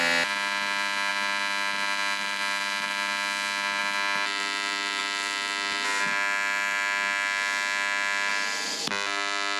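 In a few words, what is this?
TIG welder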